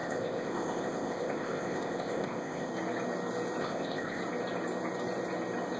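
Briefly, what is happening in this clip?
Saltwater aquarium's water circulation running.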